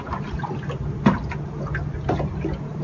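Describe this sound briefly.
Water lapping and slapping against the hull of a small drifting boat, with scattered sharp knocks and clicks.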